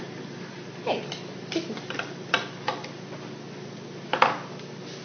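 Irregular sharp plastic clicks and snaps as a fidget spinner is pried out of its clear plastic blister pack, about seven in all. The loudest come right at the start and about four and a half seconds in.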